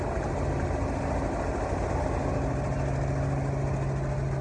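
Robinson R44 helicopter in flight, heard from inside the cabin: the steady, unbroken drone of its engine and rotors, with a strong deep hum.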